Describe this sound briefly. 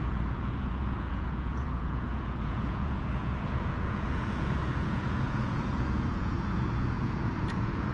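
Highway traffic going past: tyre noise and engines of cars and tractor-trailers.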